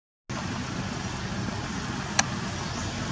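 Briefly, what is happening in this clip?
Outdoor background: a steady low rumble and hiss, like distant motor traffic.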